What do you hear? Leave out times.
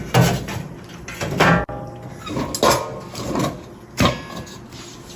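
Split firewood and kindling sticks clattering and knocking against each other and the iron stove as they are laid into the firebox.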